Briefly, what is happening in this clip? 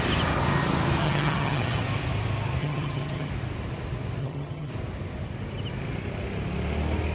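Riverside city ambience dominated by the low rumble of distant road traffic.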